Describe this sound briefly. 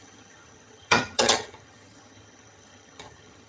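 Boiled rice and its cooking water poured from a metal pot into a steel colander to drain.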